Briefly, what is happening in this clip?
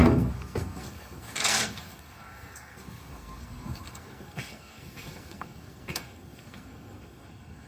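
Doors of a Sobu Line commuter train closing at a station.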